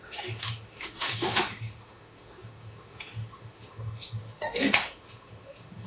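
Water splashing as it is poured from a small plastic cup, in a few short bursts; the loudest comes about one and a half seconds in.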